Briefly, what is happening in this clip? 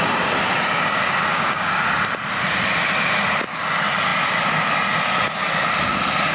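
Boeing 737-800's twin CFM56-7B turbofan engines running at taxi power as the jet taxis: a steady whine that wavers slightly in pitch over a constant rushing noise.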